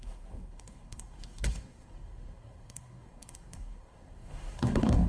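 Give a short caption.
Typing and clicking on a computer keyboard in scattered runs of short keystrokes.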